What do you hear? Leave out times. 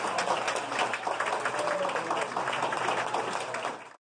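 Audience applauding, a dense patter of many hands clapping.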